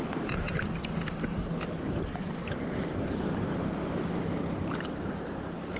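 Steady rush of river current around a wader standing in the stream, with a few light clicks and taps over it.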